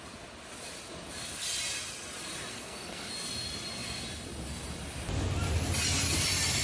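Freight train of covered hopper cars rolling along the track, its steel wheels squealing on the rails. The sound grows steadily louder, with a low rumble and brighter squeal rising sharply about five seconds in.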